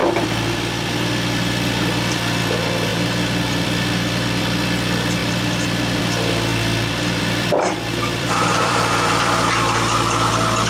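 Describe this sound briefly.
RC scale-model Volvo EC480 hydraulic excavator running with a steady hum while it dumps scoops of dirt and gravel that crackle and rattle onto a metal hopper, in several bursts.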